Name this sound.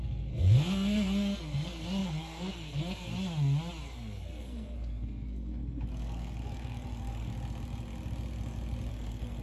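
chainsaw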